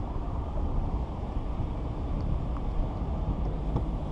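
Steady low rumble of vehicle noise, with a sharp knock at the very start and a few faint clicks later on.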